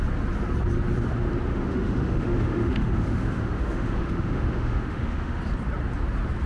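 Street traffic: a low, steady rumble of cars, with one vehicle's engine hum standing out from about half a second in until past the middle.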